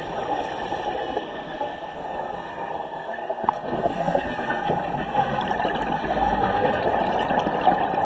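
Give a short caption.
Scuba divers' exhaled bubbles gurgling from their regulators over a steady muffled underwater rush, heard from inside a camera housing below the surface.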